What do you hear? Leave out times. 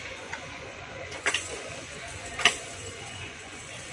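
Sharp hard-plastic clicks and knocks from a stacking spiral ball-drop tower toy, its pieces handled and fitted and small plastic balls dropped in to rattle down the ramps.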